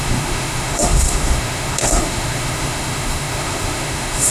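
A few faint, sharp clicks over quiet room tone: one about a second in, a double click about two seconds in, and a lighter one near the end.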